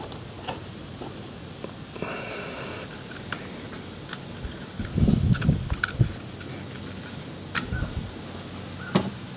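Hand work with a metal tool on the exposed clutch hub of a Kawasaki Bayou 400 engine: scattered faint metallic clicks and knocks. A few dull thumps come about five to six seconds in, the loudest part.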